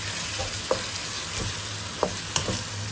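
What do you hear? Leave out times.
Minced pork frying in oil with sautéed garlic and onion in a nonstick frying pan: a steady sizzle, while a wooden spatula stirring it scrapes and taps the pan at irregular moments.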